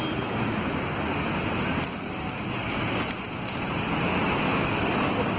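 Steady street-traffic rumble with wind rushing on the microphone, dipping slightly in loudness midway.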